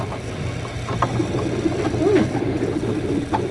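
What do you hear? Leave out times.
3D printer running a print: a steady low hum.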